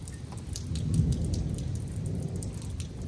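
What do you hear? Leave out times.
Thunder rumbling in two slow swells during a rainstorm, with scattered ticks of raindrops.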